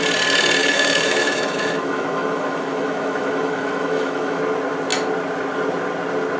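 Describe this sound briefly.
Wood lathe motor humming steadily while a skew chisel shaves spalted wood from the foot of a spinning urn.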